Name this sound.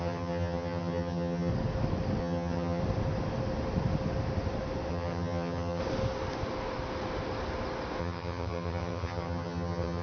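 wind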